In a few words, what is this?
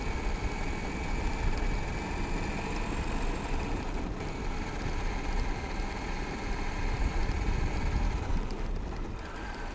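RC car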